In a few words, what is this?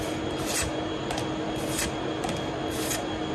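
trading cards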